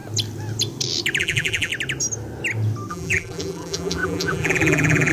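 Birds chirping, with two rapid trills, one about one and a half seconds in and one near the end. Underneath, a low steady hum and the sizzle of fish pieces shallow-frying in oil, which grows louder toward the end.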